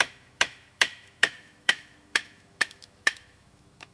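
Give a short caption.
A bowie knife scraping and shaving along wood in rapid strokes, in several spells. Later comes a run of sharp knocks.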